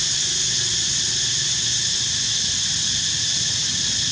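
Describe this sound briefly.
Loud, unbroken high-pitched droning of a cicada chorus, with a low rumble underneath.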